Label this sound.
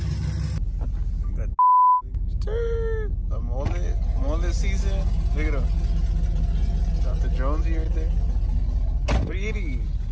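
car engine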